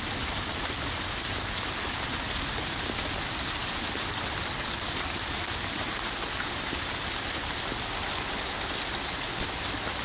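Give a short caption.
Steady rain falling, an even dense hiss with the odd louder drop standing out now and then.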